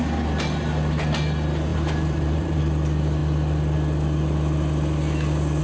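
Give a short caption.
Bangladesh Railway intercity passenger coaches rolling past close by, giving a steady low hum and rumble.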